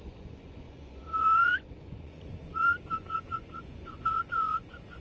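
A person whistling: one held note that rises at its end, then a run of short, quick notes at about the same pitch.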